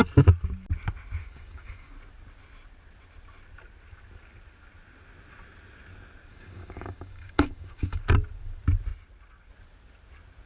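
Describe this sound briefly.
Stand-up paddleboard paddle strokes: the blade dips and splashes through the water in three clusters of sharp splashes, with calmer stretches between, over a steady low rumble.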